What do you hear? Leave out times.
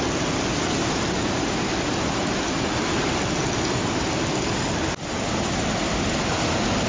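Heavy surf breaking on a rocky shore.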